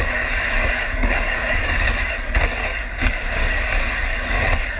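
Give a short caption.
Dog sled runners scraping and hissing steadily over packed snow, with wind rumbling on the sled-mounted microphone.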